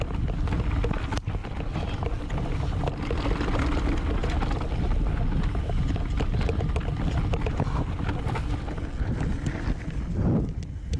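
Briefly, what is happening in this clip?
Wind buffeting an action camera's microphone while a Trek Remedy full-suspension mountain bike descends a dirt singletrack at speed.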